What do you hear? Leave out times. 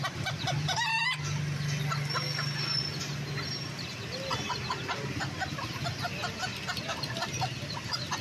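Chickens clucking and chattering steadily.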